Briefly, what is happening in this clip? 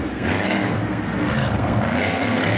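Monster truck engine running loud under hard throttle, revving up and dropping back over and over as the truck drives, with many brief breaks where the throttle is lifted.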